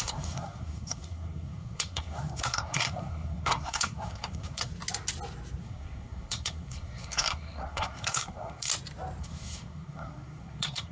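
Irregular sharp metallic clicks and clinks of a click-type torque wrench and spark plug socket being seated and worked on the spark plugs, the wrench clicking as a plug reaches its set torque. A steady low hum runs underneath.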